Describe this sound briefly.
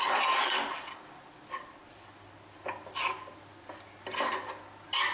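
Metal spoon stirring and scraping rice and spinach in a frying pan: irregular clinks and short scrapes against the pan.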